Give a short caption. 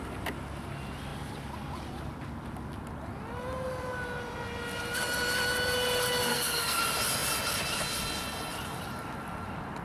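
Triton RC speedboat's motor whining at full speed.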